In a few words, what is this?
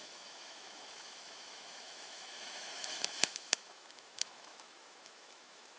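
match fire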